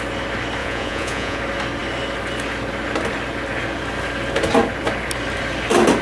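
Plastic DVD cases knocking and clacking together as wrapped cases are gathered into a stack: one knock about four and a half seconds in, then a quick run of clacks near the end, over a steady hum.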